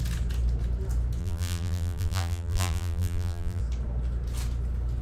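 Foil wrapper of a 2020 Bowman 1st Edition baseball card pack being torn open and crinkled, in a series of short crackling rustles.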